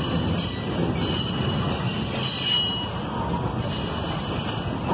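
Double-stack intermodal well cars rolling past on the rails: a steady, loud rumble of steel wheels on track, with a faint high wheel squeal about two seconds in.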